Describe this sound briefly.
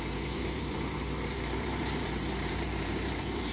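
Diesel engine of a truck-mounted crane running steadily at idle, driving the crane's hydraulics during a lift.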